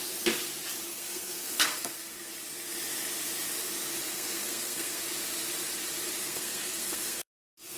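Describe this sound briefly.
Food sizzling in hot oil in a stainless steel frying pan, with a spatula stirring and scraping against the metal in irregular clicks and scrapes.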